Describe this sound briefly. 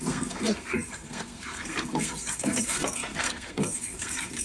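Piglets grunting faintly now and then, with a few short clicks and knocks.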